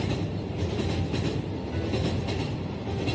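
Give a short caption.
Toy electric freight train's container wagons rolling past on plastic track.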